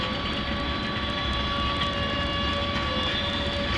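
Freight train of tank cars rolling steadily past, its steel wheels on the rails giving a continuous rumble with a steady high-pitched whine and a few faint clicks.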